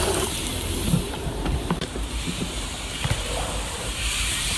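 BMX bike rolling along a packed-dirt trail: a steady hiss of tyres on dirt, with a few faint clicks.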